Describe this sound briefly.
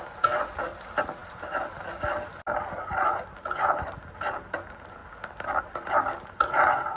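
Metal spatula scraping and stirring around a metal pot of onions frying in hot oil, with sizzling and popping.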